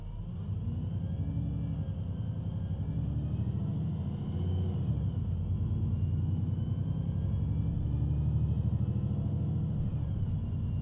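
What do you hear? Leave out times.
VDL Citea LLE 120 city bus driving: its diesel engine and Voith automatic gearbox running.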